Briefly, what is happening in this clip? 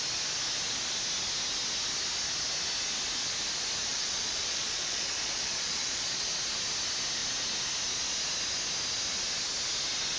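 A CNC profile-cutting torch cutting through 10 mm steel plate, making a loud, steady, high-pitched hiss.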